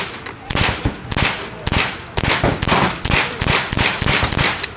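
Suomi pistol firing a string of about fifteen single shots, a few spaced out at first and then coming rapidly, about four or five a second, before stopping. Every round cycles without a stoppage, the gun running flawlessly on its first time out.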